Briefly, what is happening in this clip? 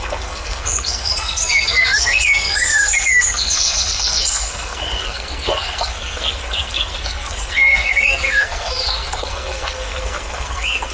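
Birds singing outdoors in phrases of rapid, varied chirps.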